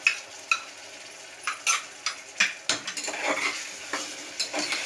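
Metal spatula knocking and scraping irregularly against an aluminium pressure cooker and a bowl, as ginger-garlic-green chilli paste goes into chopped onions frying in hot oil, which sizzles steadily underneath.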